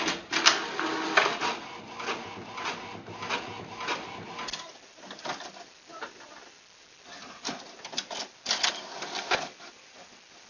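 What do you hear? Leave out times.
Printer running, its mechanism clicking and rattling in quick, uneven bursts.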